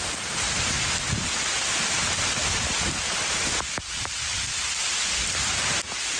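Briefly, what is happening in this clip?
Steady heavy rain falling on pavement and foliage.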